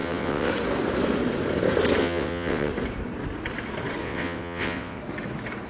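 Diesel-hydraulic locomotive engines running as a Class 14 shunter and a Class 52 'Western' move slowly. The rumble swells about one and a half seconds in, then eases off.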